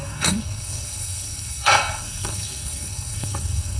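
Three sharp metallic clanks, the last about a second and a half after the second and the loudest, then a few faint taps: a stainless steel pan lid and frying pan being handled on the gas stove's iron grate.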